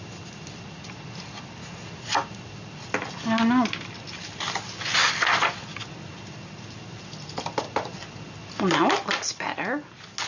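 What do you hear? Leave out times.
Sheets of copy paper being handled and folded.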